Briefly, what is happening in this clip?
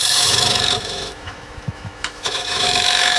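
Turning tool cutting a spinning maple blank on a wood lathe, making a steady cutting noise in passes.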